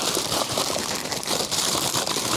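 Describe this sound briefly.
Clear plastic packaging bag crinkling and rustling as a wrapped vacuum part is handled and unwrapped.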